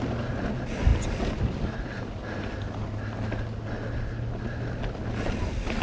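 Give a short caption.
Riding a titanium mountain bike on a dirt and rock trail: wind buffeting the camera microphone over the rumble of the tyres, with scattered knocks and rattles from the bike.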